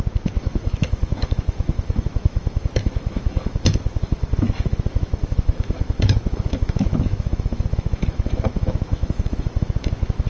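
A Randall Model 28 knife carving curls from a wooden stick: scattered sharp clicks and scrapes of the blade on the wood, over a steady, fast, low pulsing.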